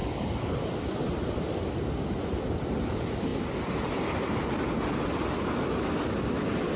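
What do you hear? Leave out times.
Gulf of Mexico surf.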